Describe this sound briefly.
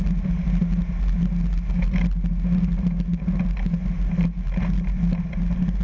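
Piper Cherokee's piston engine and propeller running steadily at low power as the plane rolls out and taxis. It is a loud, even drone heard from the tail.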